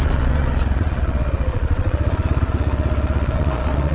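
ATV engine running steadily with an even pulsing beat, and a faint whine that wavers in pitch alongside it.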